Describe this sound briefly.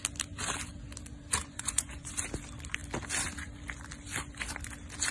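Thick slime being squeezed and kneaded by hand, giving irregular sharp pops and crackles as trapped air bursts from it.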